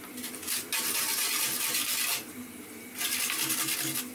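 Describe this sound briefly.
Water spraying from a handheld shower head and splashing off a hollow black plastic cassette-deck case in a bathtub.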